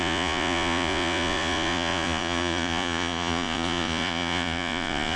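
Massey Ferguson tractor's diesel engine running steadily under load as it pulls a potato digger through the soil, with low knocks repeating a couple of times a second.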